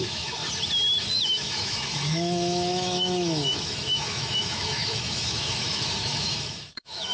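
Spotted hyena giving one long, low whooping call about two seconds in, holding its pitch and then dropping away, while birds chirp in short high notes over a steady chorus of insects.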